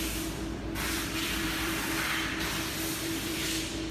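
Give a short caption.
Okuma LB-12 NC lathe running on test with its chuck spinning.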